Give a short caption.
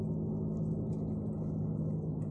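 360 hp MAN diesel engine of a MAN Lion's Regio coach running steadily under way, heard from on board the coach as an even drone.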